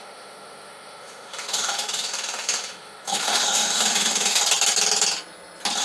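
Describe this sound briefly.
Wood lathe running with a steady motor hum.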